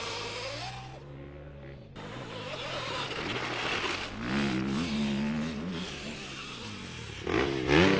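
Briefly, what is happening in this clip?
Dirt bike riding past, its pitch rising and falling with the throttle.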